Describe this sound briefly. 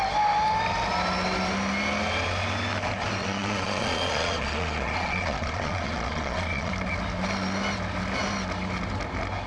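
Race-tuned 3.0-litre straight-six of an Austin Healey 3000 MKII with triple Weber carburettors, heard from inside the cabin while being driven hard on track. The engine note climbs and falls several times as it revs up and eases off.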